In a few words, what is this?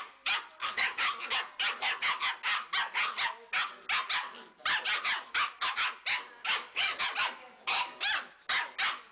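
puppy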